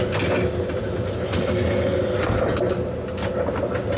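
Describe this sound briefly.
Coated-wire dishwasher rack and its plastic rollers clicking and rattling as the upper rack is fitted onto its rails, a few separate knocks over a steady low hum.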